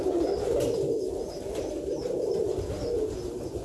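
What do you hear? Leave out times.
Alföldi-Körösi tumbler pigeons cooing, many voices overlapping into a continuous chorus.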